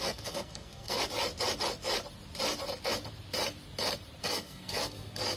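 Engine valve of a Super Kama 12 HP single-cylinder diesel being lapped into its seat with grinding compound, twisted back and forth with pliers. A gritty rasping scrape comes with each turn, about two a second.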